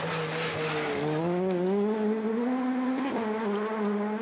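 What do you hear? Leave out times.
Small four-cylinder rally cars revving hard past the camera one after another on a gravel stage. The engine note climbs and drops again and again as they shift gears and lift off, and the tyres rush on loose gravel.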